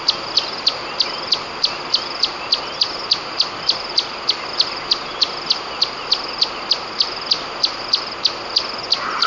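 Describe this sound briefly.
Bush ambience.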